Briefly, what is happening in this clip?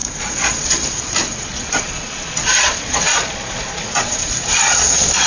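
Chopped onion frying in melted butter in a pan, with a steady high sizzle, while a utensil stirs and scrapes the pan in about ten short, irregular strokes.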